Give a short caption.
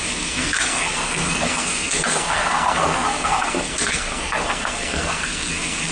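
A metal ladle scraping and clinking irregularly against a stainless steel pan while stirring crab pieces in thick chilli sauce, after a cornstarch slurry has been added, with the sauce sizzling underneath.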